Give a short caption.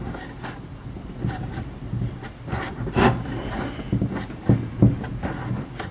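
Plastic rubbing and creaking with scattered short clicks as a plastic automatic poultry drinker cup is worked by hand into a hole in the side of a plastic bucket.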